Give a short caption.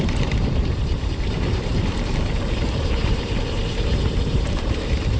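Wind buffeting the microphone and a mountain bike rattling over a rough trail at speed, with many small knocks.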